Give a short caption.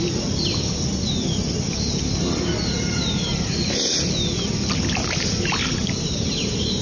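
Shallow water sloshing and splashing as a man wades and handles a cast net, with a few sharper splashes. Small birds chirp repeatedly in the background.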